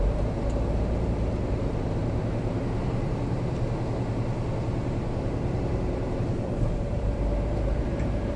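Diesel engine of a long-haul truck running steadily, heard from inside the cab as a low, even drone; the deepest rumble eases slightly about half a second in.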